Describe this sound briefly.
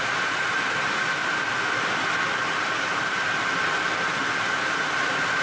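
POLYTEK CBL 1000 plastic bag-making and welding machine running in production: a steady mechanical din with a constant high whine.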